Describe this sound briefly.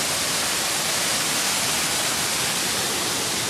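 Waterfall rushing steadily.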